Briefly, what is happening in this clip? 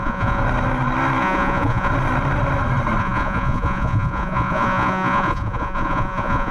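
Racing engine of a VW Polo Super 1600 rallycross car (a 1.6-litre four-cylinder) heard from inside the cabin, revving up and down through gear changes and corners at race speed.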